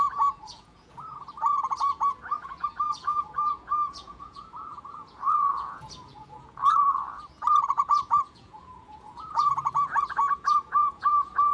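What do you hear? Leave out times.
Zebra dove (local perkutut) singing.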